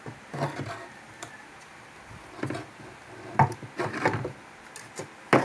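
A few short knocks and rubs of hands and tools handling a wooden speaker box and its horn driver, the loudest about three and a half and five and a half seconds in.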